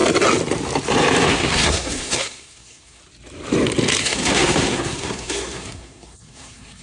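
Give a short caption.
Cordless mini chainsaw cutting through palm fronds: three bursts of cutting noise.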